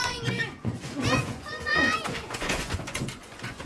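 High-pitched children's voices shouting, in two outbursts about a second apart, without clear words.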